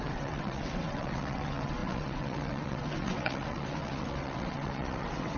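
Steady background hum under an even hiss, with a single brief click about three seconds in.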